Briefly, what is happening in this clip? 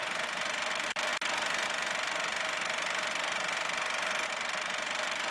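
Film projector running: a steady, loud mechanical clatter and whir.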